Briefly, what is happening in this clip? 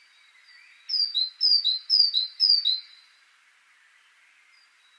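Great tit singing.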